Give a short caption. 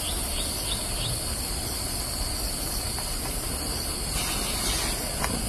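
Steady high-pitched chorus of insects trilling in a tropical forest at dusk.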